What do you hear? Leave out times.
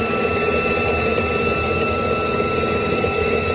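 4040 Pro CNC's Z-axis stepper motor whining steadily as it lowers the trim-router spindle slowly onto a touch probe to zero the Z axis.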